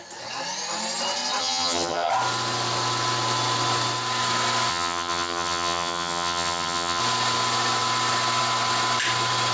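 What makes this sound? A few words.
drill press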